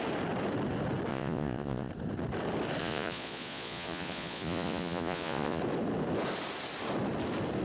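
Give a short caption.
Heavy wind rushing and buffeting over a skydiver's helmet-camera microphone during the fall after cutting away a malfunctioning main parachute canopy.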